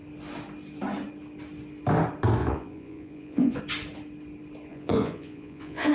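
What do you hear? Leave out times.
Household objects being handled and set down: a dozen or so scattered knocks and clicks.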